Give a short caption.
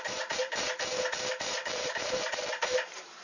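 MIG welder crackling and sputtering as it plug-welds large drilled holes shut in a Classic Mini's steel box section, with a steady hum underneath. The crackle stops briefly several times between welds.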